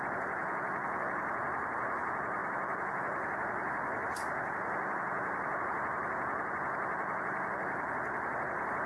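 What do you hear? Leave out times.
Steady static hiss like an off-station radio, dull with no treble, with a faint low hum under it and a few faint clicks scattered through.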